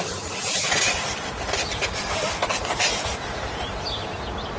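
Paper pages of a printed manual being flipped and handled, a crackly rustle for about the first three seconds that then dies away.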